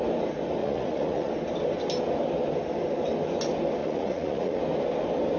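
Small steel tool pieces clinking against a steel die block as they are fitted together by hand: one sharp clink just after the start, then a few lighter ticks around one and a half and three and a half seconds in, over a steady low roar.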